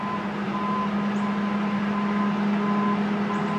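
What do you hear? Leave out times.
An engine runs steadily with a low hum.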